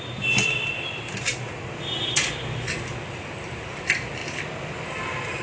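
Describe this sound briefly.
Small 3D-printed plastic parts and a servo linkage arm handled and fitted together: a few light clicks and taps, over a steady low hum.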